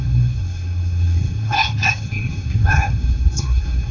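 Siamese cat in heat giving two short meows, about two seconds in and again a second later.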